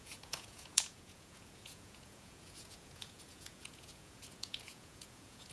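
A sheet of origami paper crackling and rustling as it is folded and creased by hand: scattered light crinkles and ticks, with one sharper snap about a second in.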